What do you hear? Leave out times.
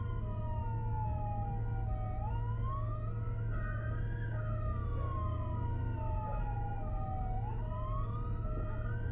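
Emergency rescue vehicle's wailing siren heard from inside the cab.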